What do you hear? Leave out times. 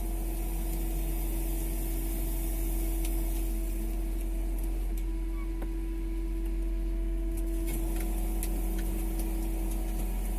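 Fishing boat's engine running steadily with a low hum.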